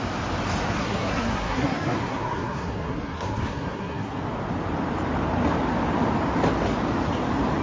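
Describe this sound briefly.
City street traffic.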